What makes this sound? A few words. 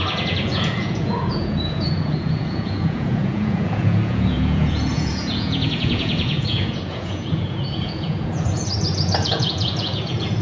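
bird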